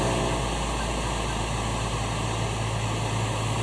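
A loud, steady engine-like drone: an even hiss across all pitches over a constant low hum, with no change in pitch or level.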